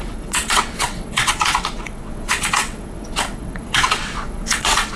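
Typing on a computer keyboard: small irregular groups of keystroke clicks with short pauses between them.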